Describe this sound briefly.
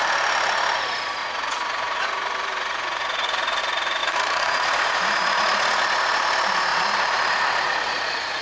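Diesel farm tractor running under load as it drags a tillage implement through the soil. The engine noise swells and eases several times, with a high whine that rises and falls in pitch.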